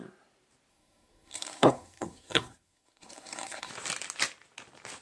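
A plastic zip-top bag holding a damp paper towel being worked open with one hand: the plastic crinkles, with a few sharp snaps about two seconds in, then a longer stretch of crackling rustle.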